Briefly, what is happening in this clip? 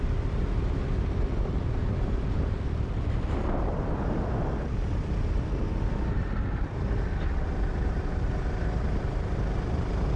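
Rental go-kart engine running at racing speed, its pitch rising and falling as the kart accelerates and slows through the corners.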